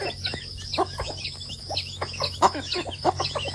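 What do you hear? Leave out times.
A flock of chickens clucking as they forage, a dense, continuous run of short clucks and pecks. A steady high-pitched drone sits underneath.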